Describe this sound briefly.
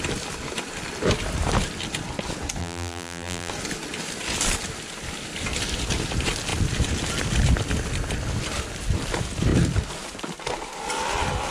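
Mountain bike descending a dirt forest singletrack: tyres rolling and crunching over earth and dry leaves under a low rumble, with the bike rattling and clicking over bumps and a few sharper knocks.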